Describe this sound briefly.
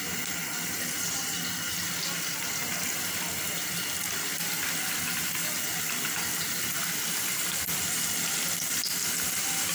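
Potato garlic rings deep-frying in hot oil: a steady sizzle with scattered small pops and crackles, and a few sharper pops.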